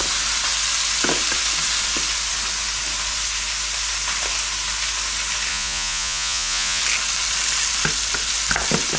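Chicken legs sizzling steadily in a pan as the second side browns on the residual heat of a burner that has been switched off. Near the end there are a few light knocks as onion pieces are handled and set on a metal sheet tray.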